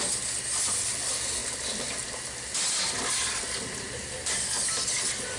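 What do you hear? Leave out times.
Metal spoon stirring thick peanut sauce in a stainless steel pan, scraping and clinking against the metal.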